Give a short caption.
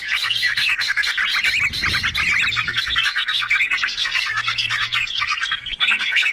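Dense, unbroken chorus of bulbul chatter, yellow-vented bulbuls and sooty-headed bulbuls calling over one another in quick, overlapping chirps. It is a lure recording for trapping these birds.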